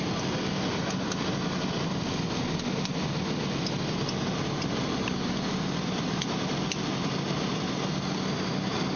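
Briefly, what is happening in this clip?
Cabin noise of a Piper Cheyenne IIIA's turboprop engines and propellers during the landing rollout: a steady, loud drone with a constant low hum.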